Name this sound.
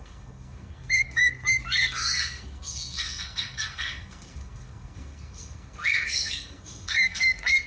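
cockatiel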